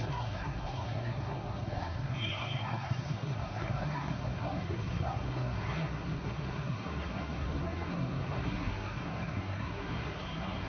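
Outdoor street ambience: a steady low rumble of traffic with distant, indistinct voices. There are short high beeps about 2.5 and 5.5 seconds in.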